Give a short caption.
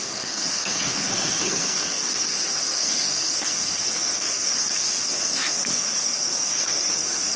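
A steady, high-pitched chorus of insects, dense and unbroken, with a few faint clicks scattered through it.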